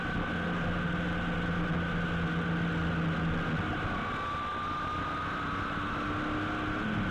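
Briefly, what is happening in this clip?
Honda GL1800 Gold Wing's flat-six engine running at road speed under a steady, loud rush of wind and road noise.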